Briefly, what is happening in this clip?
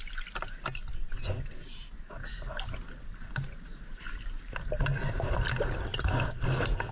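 River water lapping and sloshing around a camera held at the surface, with a low rumble and scattered splashes and clicks as people move through the water.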